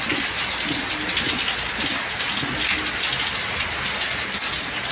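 Heavy rain falling on clay roof tiles and pouring off the eaves: a steady hiss of countless small drop impacts.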